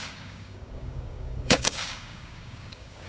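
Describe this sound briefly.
A .177 Remington Express break-barrel spring-piston air rifle firing, with three sharp reports, each with a brief ringing tail.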